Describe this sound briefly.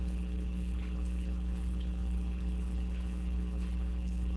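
Steady electrical mains hum with a stack of evenly spaced overtones, loud and unchanging.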